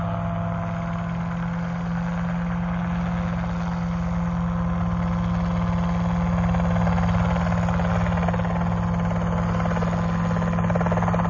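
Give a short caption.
A homebuilt light helicopter's engine and rotor running steadily as it hovers and flies low.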